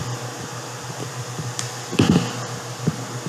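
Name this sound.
computer mouse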